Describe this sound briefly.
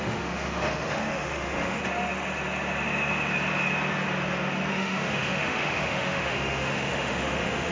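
Tata Hitachi hydraulic excavator's diesel engine running steadily while it digs and swings, with a few short knocks now and then.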